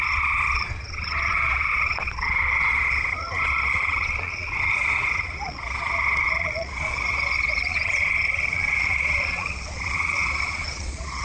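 Frogs singing in chorus: a string of short trilled calls, each about a second long, following one another with barely a pause.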